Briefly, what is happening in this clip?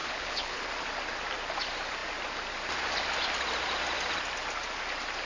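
Steady rushing of a small river's flowing water, with a few faint, brief high chirps.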